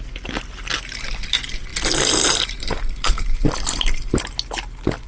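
A person gulping a drink from a glass mug: liquid sounds and swallows, with a few light knocks of the glass.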